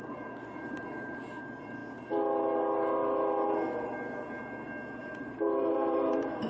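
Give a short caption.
HO-scale model diesel locomotive's sound-decoder horn blowing a long blast, a short one.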